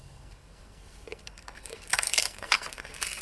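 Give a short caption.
Paper picture cards being pulled off a whiteboard and handled.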